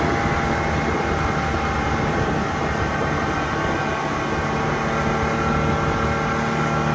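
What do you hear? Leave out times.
Vehicle engine running while driving.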